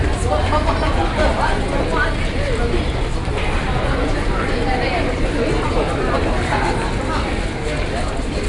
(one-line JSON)
{"title": "South Nanjin Road Station, Shanghai - into the Station", "date": "2013-12-02 12:58:00", "description": "walking in the Station, Binaural recordings, Zoom H6+ Soundman OKM II", "latitude": "31.24", "longitude": "121.48", "altitude": "9", "timezone": "Asia/Shanghai"}